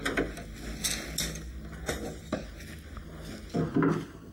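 Hand tools being handled on a wooden door edge: a series of sharp clicks and taps, then a louder knock about four seconds in as a try square is set against the wood.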